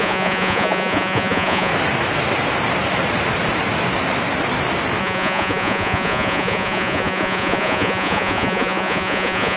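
Steady rushing of a river in flood, its fast, high water running beneath a bridge.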